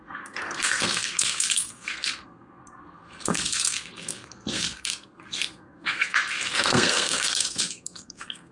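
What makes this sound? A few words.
slime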